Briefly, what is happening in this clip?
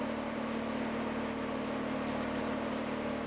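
Diesel engines of heavy forestry machines, among them a grapple skidder, running steadily with a constant hum.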